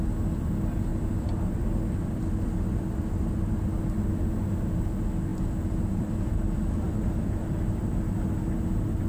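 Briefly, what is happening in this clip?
Passenger train heard from inside while it rolls slowly through a station.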